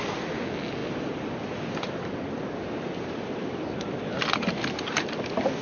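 Steady rushing noise of strong wind and sea on a pier, with a quick cluster of sharp clicks about four seconds in.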